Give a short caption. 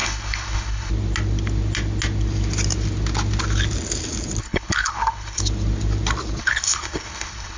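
Hands handling slime containers and add-ins over a glass tray of glossy slime: scattered small clicks, crackles and taps.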